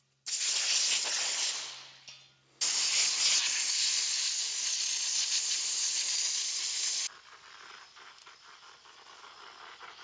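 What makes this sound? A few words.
compressed air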